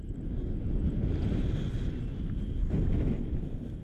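Wind buffeting the microphone of a pole-held camera on a tandem paraglider in flight: a loud, uneven low rumble that swells about two and a half seconds in.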